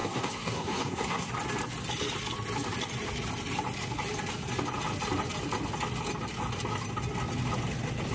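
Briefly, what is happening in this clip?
Coinstar coin-counting kiosk taking in a tray of mixed US coins (quarters, dimes, nickels and pennies): a steady, dense stream of coins clattering as they are fed through and counted.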